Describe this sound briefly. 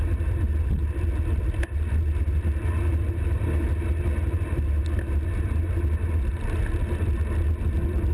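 Loud, steady wind buffeting on a stem-mounted action camera's microphone as a road bike descends at high speed, heard as a deep, continuous rumble.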